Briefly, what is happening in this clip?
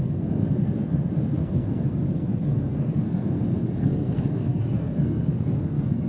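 Airbus A350-900 cabin in flight: the steady low rumble of its Rolls-Royce Trent XWB engines and the rush of air past the fuselage, heard from a window seat.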